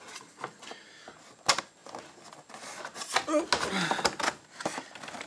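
Knocks, clicks and rattles of a 3D printer's case panel being handled and fitted back on, with one sharp knock about one and a half seconds in.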